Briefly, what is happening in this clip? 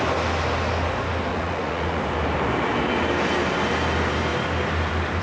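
Road traffic with city buses driving past close by: steady tyre and road noise over a continuous low engine hum.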